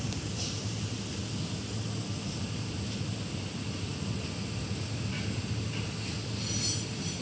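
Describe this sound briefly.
Steady low droning hum of machinery, unchanging throughout.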